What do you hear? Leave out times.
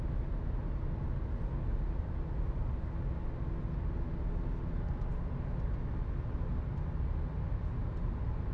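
Inside the cabin of a 2012 BMW 535i (F10) cruising on a highway: a steady low rumble of tyres and wind.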